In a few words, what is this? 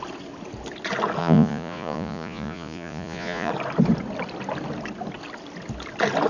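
canoe paddle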